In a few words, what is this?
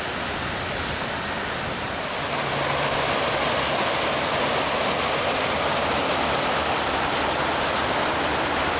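floodwater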